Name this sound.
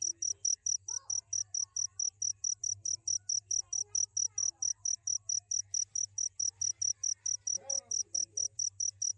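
cricket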